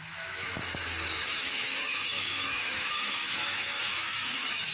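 A motor running steadily with a whirring hum and a high whine, starting just after the beginning and stopping near the end.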